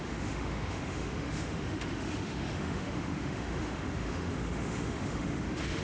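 Steady low rumble of city street noise, with a faint click about one and a half seconds in.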